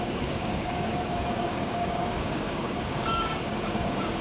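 Light single-engine propeller plane's engine and propeller running steadily, heard from inside the cockpit, with a faint steady tone over the noise.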